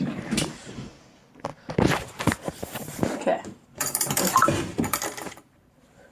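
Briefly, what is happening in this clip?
Rustling and shuffling from handling the phone and moving about.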